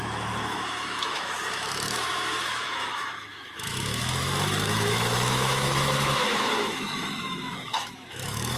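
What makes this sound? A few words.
diesel engine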